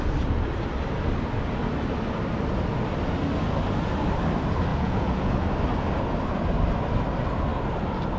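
Steady wind rumble on the microphone during a bicycle ride, mixed with road and traffic noise.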